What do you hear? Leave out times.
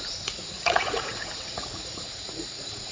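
Muddy water splashing and sloshing around a sunken bamboo-pole bridge as it is stepped on and shifted.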